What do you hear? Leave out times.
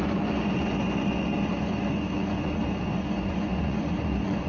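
A single short beep from the Twistshake blender's touch panel.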